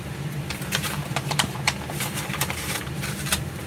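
Magazine paper being handled: light, irregular clicks and crackles as glossy pages are smoothed, shifted and folded over.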